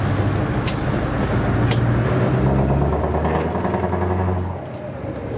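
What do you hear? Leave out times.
Scania 4-series V8 diesel truck engine heard from inside the cab, very loud.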